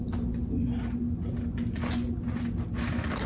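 A big boiled crawfish being broken open and peeled by hand: scattered soft crackles of shell, with two sharper snaps about one and a half and three seconds in, over a faint steady hum.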